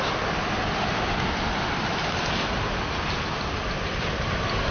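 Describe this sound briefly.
Wind buffeting the microphone in a steady low rumble, with the even wash of surf behind it.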